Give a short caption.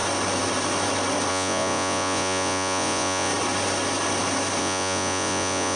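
Milling machine spindle driving an end mill through a steel block: a steady cutting noise with a constant low hum and a high-pitched whine.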